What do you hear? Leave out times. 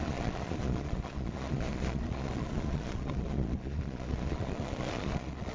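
Wind rushing over a GoPro's microphone during a fast snowboard descent, mixed with the Burton Custom Camber snowboard scraping and carving over packed snow.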